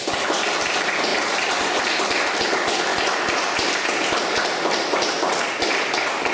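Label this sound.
applause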